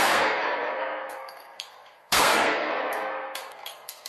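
Two handgun shots about two seconds apart, each a sharp crack followed by a long reverberant ring-out in the enclosed indoor range, with light clicks between them.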